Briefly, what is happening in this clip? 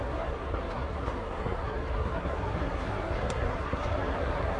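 2015 Mack CHU613 truck tractor's heavy diesel engine idling steadily, with a few faint clicks.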